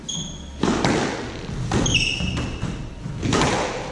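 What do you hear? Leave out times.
Squash rally.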